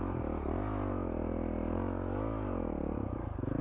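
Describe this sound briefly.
2021 Honda CRF450RL's single-cylinder four-stroke engine through a Yoshimura RS-4 full exhaust, ridden on a dirt trail with the engine note rising and falling again and again as the throttle is worked and gears are changed.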